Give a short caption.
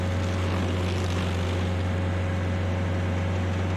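Rayco RG50 stump grinder's engine running steadily at work speed while its cutter wheel grinds a stump and roots down into the soil.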